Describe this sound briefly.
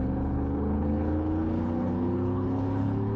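A 2011 GMC Sierra's 5.3-litre V8, fitted with long-tube headers, no catalytic converters and a Magnaflow Bullet muffler, is accelerating hard with its loud exhaust note climbing.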